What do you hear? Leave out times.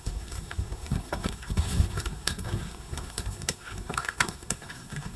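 A cat clawing a woven sisal scratching pad: irregular rasping scratches and clicks of claws catching in the weave.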